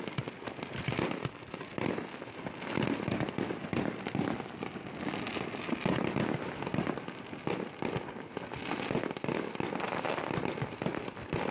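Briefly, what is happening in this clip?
Fireworks display: aerial shells launching from the ground and bursting overhead, a loud, irregular string of sharp bangs in quick succession, some overlapping.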